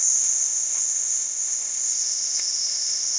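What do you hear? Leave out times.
A chorus of insects shrilling in a continuous high-pitched drone that swells and dips slightly.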